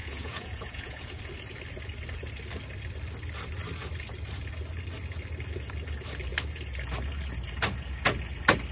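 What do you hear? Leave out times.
Thin split-bamboo strips clacking and knocking against a bamboo frame as they are handled and slotted in one by one: irregular sharp taps, sometimes several in quick succession, over a steady faint hiss.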